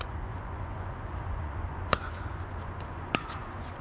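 Pickleball paddles striking a plastic pickleball in a rally: three sharp pocks, about two seconds and then a second and a quarter apart, over a steady low rumble.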